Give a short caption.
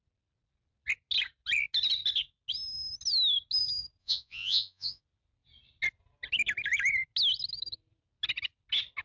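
Orange-headed thrush (anis merah) singing.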